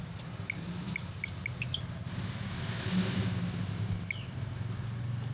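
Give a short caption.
Small birds chirping faintly: scattered short chirps and a few quick falling calls, over a low steady hum.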